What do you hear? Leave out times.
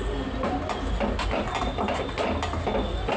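Metal spatula scraping and clinking against a steel pan as coarsely ground chana dal is stirred and fried in oil.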